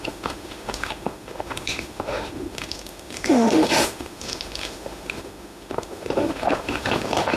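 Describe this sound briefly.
Close-miked eating of spicy sauced chicken wings and drumsticks: bites and crunchy chewing in an irregular run of sharp crunches.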